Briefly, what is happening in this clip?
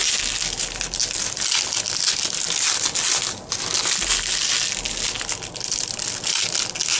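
Foil wrappers of hockey card packs crinkling as they are torn open and emptied by hand.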